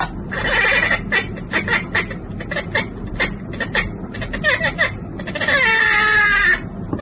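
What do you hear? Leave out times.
A cat chattering at the window: a run of quick stuttering chirps and clicks.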